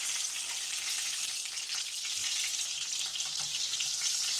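Beef meatballs frying in a pan, browning: a steady sizzle with small crackles.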